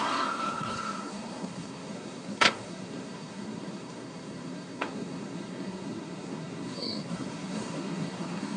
Grange Beg, Co. Tipperary, Ireland - Gate Swiss Cottage
Sounding Lines
by artists Claire Halpin and Maree Hensey